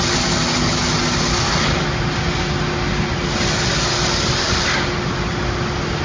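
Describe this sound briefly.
Freshly rebuilt Toyota 2AZ-FE 2.4-litre four-cylinder engine running steadily in its first run after the rebuild.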